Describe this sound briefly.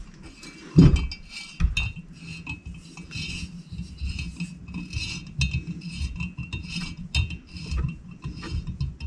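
Thread-chasing tap in a T-handle tap wrench, turned by hand in the exhaust-stud hole of a Predator 420cc cylinder head to clean up the threads: a run of small metallic clicks and scrapes.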